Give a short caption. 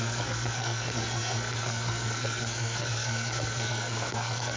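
A pot of soup boiling hard, stirred with a metal ladle that clicks against the pot a few times.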